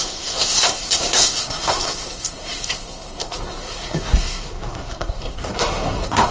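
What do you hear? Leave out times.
Plastic shrink wrap being pulled off a Panini Titanium hockey card box and the cardboard box handled and its lid opened: irregular crinkles, rustles, scrapes and small taps.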